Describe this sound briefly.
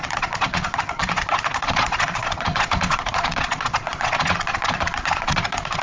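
Continuous fast typing on a modified IBM Model M keyboard (the 60% M64) with its original keycaps, the buckling-spring switches clicking in a dense, unbroken stream.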